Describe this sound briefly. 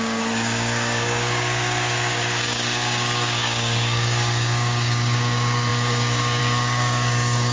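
Small engine of a walk-behind power screed running steadily at constant speed as the screed is drawn across wet concrete.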